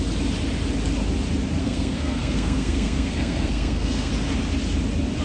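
Star Ferry under way: a steady rush of water churning along the hull and a low rumble, with wind buffeting the microphone.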